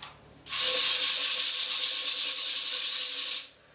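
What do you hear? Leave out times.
Workshop tool sounds: a low hum with a few knocks.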